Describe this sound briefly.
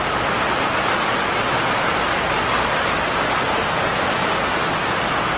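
Steady hiss of heavy rain.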